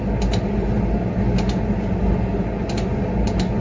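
A few separate key presses on a computer keyboard, about five sharp clicks spread out over a few seconds, over a steady low hum.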